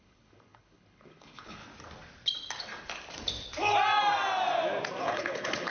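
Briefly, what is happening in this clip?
Table tennis rally in a large hall.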